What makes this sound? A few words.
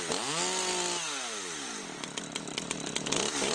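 chainsaw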